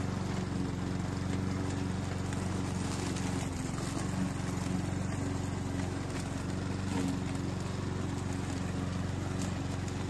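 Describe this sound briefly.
Roller lawn mower engine running steadily while mowing the lawn.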